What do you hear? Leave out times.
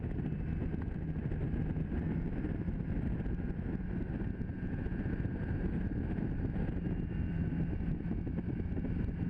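Can-Am Commander XT 1000 side-by-side's V-twin engine running at a steady cruising speed, heard from the driver's seat, with tyre and wind noise from the gravel road.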